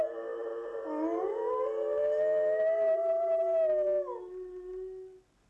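Two dogs left home alone howling together in long, overlapping howls, one voice gliding up in pitch while the other holds. Near the end the howls drop in pitch and die away one after the other. The owner reads it as the dogs calling their absent pack home.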